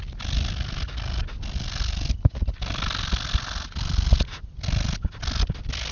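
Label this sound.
metal scraping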